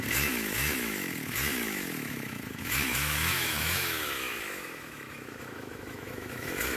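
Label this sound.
brushcutter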